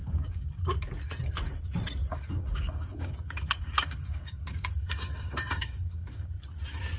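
Irregular small clicks and taps of a clock mechanism and its parts being handled and fitted back into the clock housing, over a steady low hum.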